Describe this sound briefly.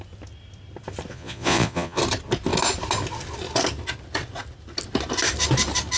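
Hard plastic tool carry case being slid out of its cardboard box and set down, with scattered knocks, clicks and scrapes of plastic on cardboard.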